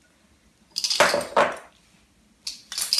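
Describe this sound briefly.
Kitchen things handled on a granite countertop.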